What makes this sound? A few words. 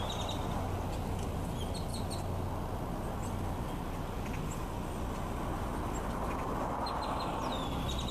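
birds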